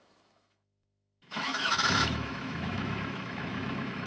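A motorboat engine starts abruptly about one and a half seconds in, after a moment of silence, and keeps running steadily with a low drone.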